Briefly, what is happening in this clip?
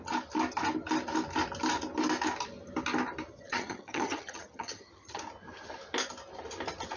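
A long screwdriver turning screws out of a plastic vacuum cleaner housing: many quick clicks and scrapes of metal on the screws and plastic, coming in spells, with some squeaking.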